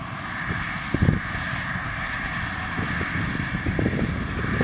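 Fendt 942 tractor and Massey Ferguson 2290 large square baler running steadily while baling, a steady drone with a high hum, broken by irregular low thumps.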